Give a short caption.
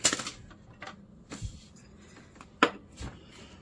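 Scattered light clicks and taps of small plastic toy pieces being handled and set down on a plastic playset shelf.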